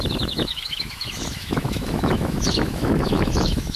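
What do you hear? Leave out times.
Hoofbeats of a saddled Nokota horse on the dirt of a round pen as it is ridden around, moving up to a lope, over a low rumbling noise that rises and falls.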